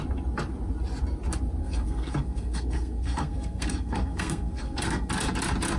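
Screwdriver clicking and scraping against a screw and the metal chassis inside a cassette boombox, a run of irregular small clicks and taps that crowds together near the end. The screw won't come out.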